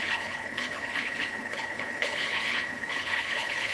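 Wire whisk beating a runny egg and chard mixture in a plastic bowl: rhythmic scraping and sloshing strokes against the bowl, about two to three a second.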